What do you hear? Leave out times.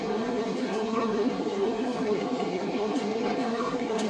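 Diesel locomotive's bell ringing in evenly spaced strokes while the locomotive creeps up to couple onto its train, over the steady drone of its engine.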